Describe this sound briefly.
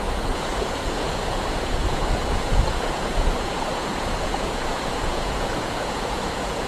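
Steady rushing of a flowing river current.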